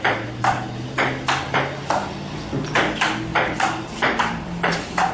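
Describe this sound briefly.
Table tennis rally.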